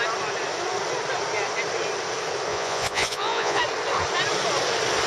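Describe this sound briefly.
Rushing river water, a steady wash of noise from a raft moving on fast, choppy water, with faint, indistinct voices of rafters over it.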